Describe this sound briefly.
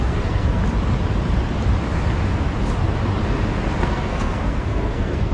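Steady low rumble of a wheeled suitcase rolling over a stone-tiled floor.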